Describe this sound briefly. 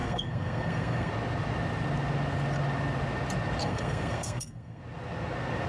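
Light metallic clicks of wrenches working a nut and bolt on a carburetor throttle-linkage arm, over a steady mechanical background hum.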